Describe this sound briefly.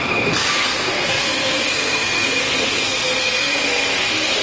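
Container-making machine for 5-litre containers running, with a steady high-pitched whine.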